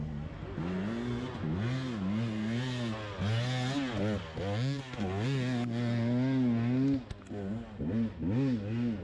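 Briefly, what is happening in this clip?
Dirt bike engine revving unevenly under load as it climbs a rutted, muddy hill.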